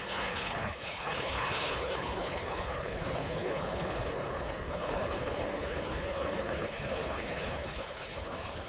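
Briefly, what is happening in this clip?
Jet engine noise of an Emirates Airbus A380 landing.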